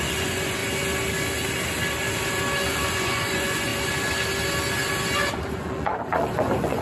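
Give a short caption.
Circular sawmill running with a steady hum.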